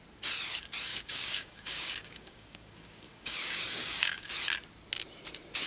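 Aerosol can of spray paint sprayed in a run of short hissing bursts, about ten in all, with one longer spray of nearly a second in the middle and quick short puffs near the end.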